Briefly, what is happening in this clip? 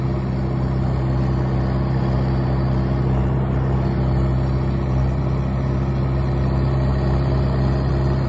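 Tractor engine running at a steady speed while driving a brush hog (rotary cutter) through grass, with an even, unchanging engine drone.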